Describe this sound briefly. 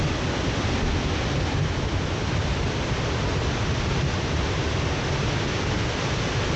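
Waterfall rushing: a steady, even roar of falling water with a low rumble underneath.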